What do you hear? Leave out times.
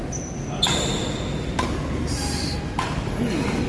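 Badminton racquets striking a shuttlecock back and forth in a rally.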